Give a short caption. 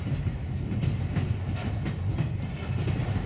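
Freight train wagons rolling past, with steady rumbling and continuous clickety-clack of wheels over the rail joints.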